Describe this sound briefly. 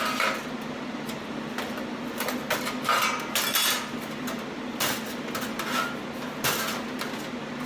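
Sheet-steel pieces and hand tools clanking and scraping on a steel welding table.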